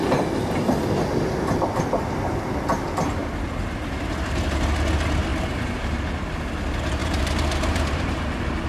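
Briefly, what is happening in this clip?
Greater Anglia Mark 3 coaches of a Class 90-hauled InterCity train rolling past at low speed as it departs, wheels clicking over rail joints with some wheel squeal.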